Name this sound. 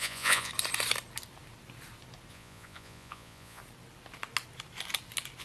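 candy wrapper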